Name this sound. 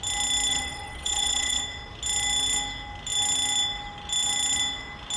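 level crossing bell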